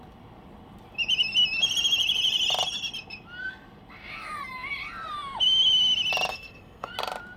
United States Minor Outlying Islands - Laysan albatross dancing ...
Sand Island ... Midway Atoll ... laysan albatross dancing ... background noise from voices ... carts ... a distant fire alarm ... Sony ECM 959 one point stereo mic to Sony Minidisk ...
25 December 1997